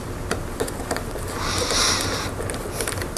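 Small clicks and light tapping of tiny screws, a small screwdriver and plastic model parts being handled as self-tapping screws are driven into plastic brackets, with a short scratchy hiss about one and a half seconds in.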